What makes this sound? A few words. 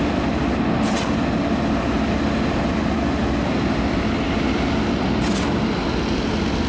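piling rig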